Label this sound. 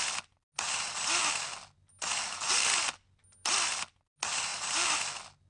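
cordless drill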